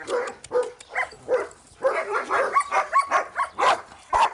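Dogs barking and whining in short repeated calls, with a couple of sharp clicks near the end.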